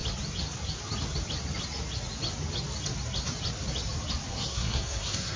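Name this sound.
bird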